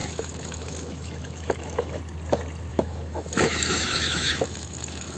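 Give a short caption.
Water from a hose trickling and splashing onto the grass as hands and face are washed under it, with scattered drips.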